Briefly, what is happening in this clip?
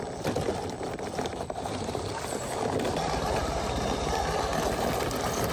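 ZP 1007 radio-controlled scale rock crawler climbing over stone: a running drivetrain whir, with the tyres scraping and crunching on rock and grit.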